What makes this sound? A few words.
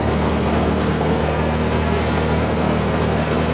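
aircraft engine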